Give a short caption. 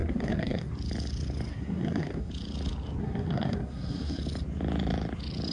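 Kitten purring steadily close by, the purr swelling and fading with each breath.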